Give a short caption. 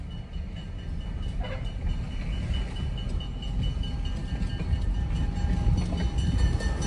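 Pickup truck driving.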